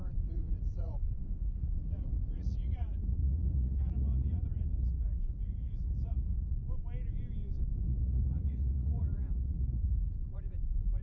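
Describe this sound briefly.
Wind buffeting the microphone in a steady low rumble, with bits of indistinct talk over it.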